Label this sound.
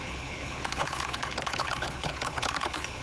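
keyboard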